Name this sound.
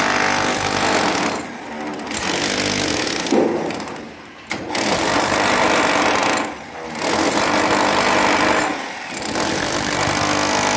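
demolition hammer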